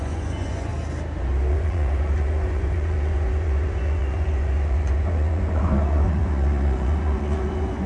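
Boat engine starting up about a second in, then running at a steady idle: a strong low hum with a steady drone above it.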